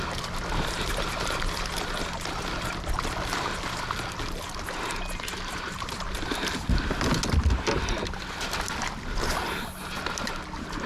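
Water lapping and trickling against a kayak hull, with scattered small clicks and a cluster of dull knocks about seven seconds in.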